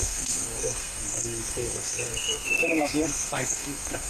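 Insects chirping in short high pulses about twice a second over a steady high whine, with faint voices in the background.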